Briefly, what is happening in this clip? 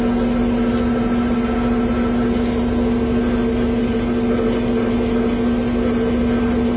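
Steady mechanical hum at one constant pitch over an even hiss, unchanging throughout, with no blast or impact.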